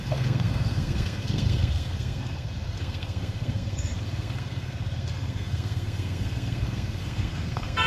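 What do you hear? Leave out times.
Road traffic in a slow queue: car engines running in a steady low rumble as vehicles creep past.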